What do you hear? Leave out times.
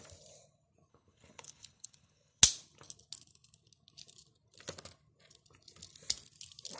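Handling noise from a red Swiss Army knife: irregular sharp clicks as its blades and tools snap open and shut, with rubbing and rustling of fingers on the knife between them.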